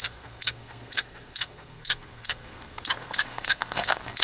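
Sharp, high chip calls about twice a second, coming faster and less evenly near the end: a chipmunk's alarm chipping.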